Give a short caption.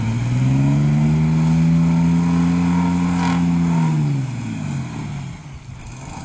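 Vehicle engine revving hard while a stuck SUV is pulled out of mud on a tow strap.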